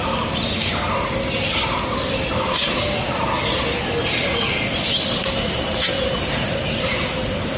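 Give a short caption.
Birds chirping over a steady, high insect drone.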